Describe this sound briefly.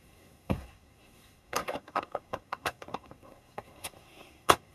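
Plastic building bricks of a brick-built tank model clicking and rattling as parts are handled and pressed into place. It comes as scattered short clicks.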